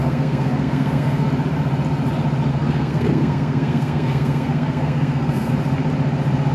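Heavy work-vehicle engine idling steadily, a constant low drone with a fast even pulse.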